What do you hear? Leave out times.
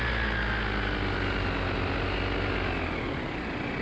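Paramotor engine and propeller running under power in the air, with wind rush.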